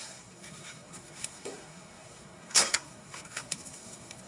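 Plastic wiring connector being worked off the boost pressure sensor at the intercooler outlet: a few light clicks and rattles, the loudest a sharp click about three seconds in, over a steady low hum.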